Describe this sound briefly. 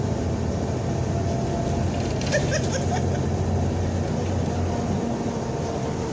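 Cabin sound of a 2004 NABI 60-BRT articulated city bus under way.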